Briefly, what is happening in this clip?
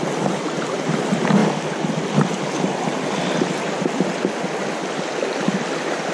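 River rapids running over stones, giving a steady rush of water.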